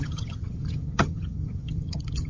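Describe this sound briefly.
Sea water lapping and splashing against the hull of a small wooden outrigger boat, with scattered knocks and scrapes on the boat.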